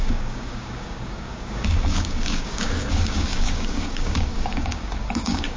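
Irregular light clicks and taps on a tablet's glass screen while drawing, starting about one and a half seconds in, with a quick cluster of clicks near the end.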